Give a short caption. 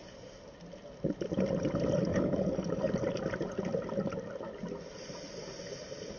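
A scuba diver breathing through a regulator underwater.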